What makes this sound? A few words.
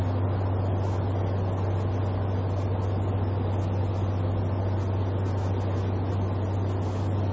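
hum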